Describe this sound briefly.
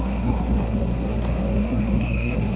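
Epilog Helix 50-watt CO2 laser engraver running as it etches oak: a loud, steady machine hum.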